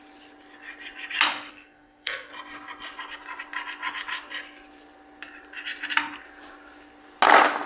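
Scraping and rubbing handling noises with a sharp knock about a second in and a louder clatter near the end, over a faint steady hum.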